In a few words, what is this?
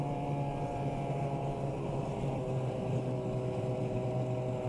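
snowmobile engine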